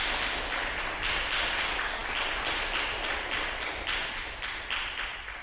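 Applause: hand clapping from a small audience, dying away near the end.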